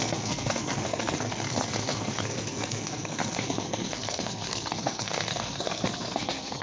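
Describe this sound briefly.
Brush fire crackling and popping as it burns through dry undergrowth.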